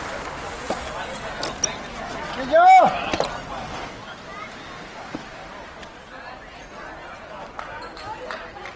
Málaga, España - Antonio el espetero
Espetero is a man how stacks the sardines in a very particular way to grill the fish vertically over olive logs embers